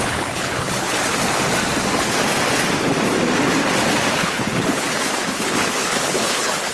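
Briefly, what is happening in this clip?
Water rushing along a sailboat's hull at the bow as it motors through calm sea.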